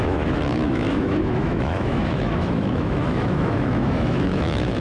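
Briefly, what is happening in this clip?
Onboard sound of a Honda CRF450R four-stroke motocross bike racing flat out, its engine revving up and dropping back over and over as the rider shifts and throttles through turns and jumps, with other bikes racing close by.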